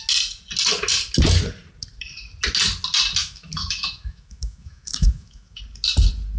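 Irregular rustling and clicking with a couple of dull thumps: handling noise from a handheld phone being moved about.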